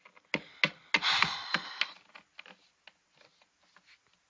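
Small plastic Littlest Pet Shop figurines tapping and clicking on a tabletop as they are moved by hand, with a brief rustling hiss about a second in. Fainter ticks follow.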